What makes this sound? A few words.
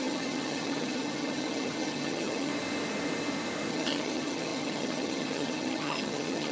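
machine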